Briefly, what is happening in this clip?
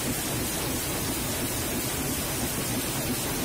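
Loud, steady machine noise of a high-speed metal can-making machine running, a dense unbroken din without distinct strokes.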